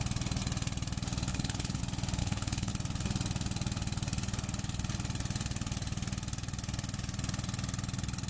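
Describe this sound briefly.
Riding lawn mower engine running steadily as the mower cuts and shreds tall, dense brush.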